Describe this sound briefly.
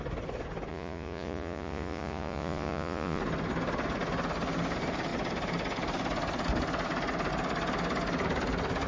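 IMT 577 DV tractor's diesel engine running steadily, the tractor working a three-shank subsoiler.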